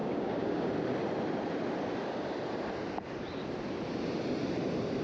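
Steady rush of surf breaking and washing up the beach, mixed with wind on the microphone, with a brief dip a little past three seconds in.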